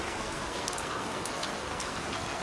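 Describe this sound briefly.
Steady rain: an even hiss with a fine patter of drop ticks that does not let up.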